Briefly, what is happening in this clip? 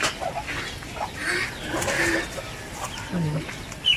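Chickens clucking now and then, fairly quiet.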